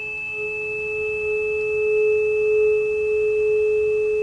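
A 426.7 Hz tuning fork (near the note A) rings a steady, pure tone, with the air column of a water-capped PVC tube resonating under it. The tone swells louder about a second in and stays loud, the sign that the tube is at its resonant length.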